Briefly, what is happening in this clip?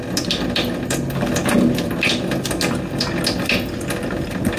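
A thin stream of tap water runs onto a stainless-steel sink drainer in a steady trickle, with irregular sharp drip and splash ticks throughout.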